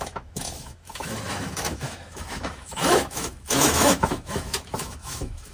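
Electrical wire being pulled and fed through a makeshift wire loom along a bare van ceiling, making irregular rustling and scraping, loudest about three to four seconds in.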